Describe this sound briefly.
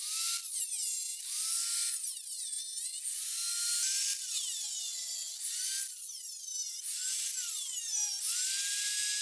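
Dremel Moto-Tool rotary tool with a cutoff wheel running at high speed, its whine shifting pitch a few times.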